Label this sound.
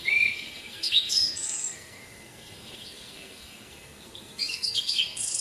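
songbird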